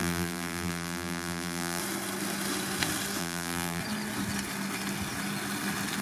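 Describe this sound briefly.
Mammotion Luba 2 robotic lawn mower driving over tall grass, its electric motors giving a steady hum at one pitch over a soft hiss.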